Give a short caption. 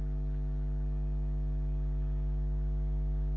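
Steady electrical mains hum in the recording: a low buzz made of several evenly spaced steady tones.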